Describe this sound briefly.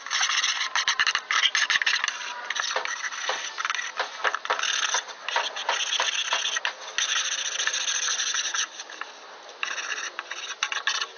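Sandpaper wrapped on a wooden block rubbed quickly back and forth over a plywood magazine file, a dense run of scratchy strokes. This is hand-sanding to take the rough surface and sharp corners smooth before staining.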